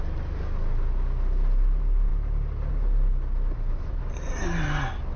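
Vehicle engine running low and steady, heard from inside the cab while the heavily loaded vehicle backs up slowly, with rain hissing on the windscreen and body. A brief falling-pitch sound about four and a half seconds in.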